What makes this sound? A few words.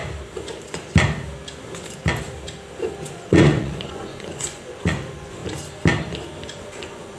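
rolling pin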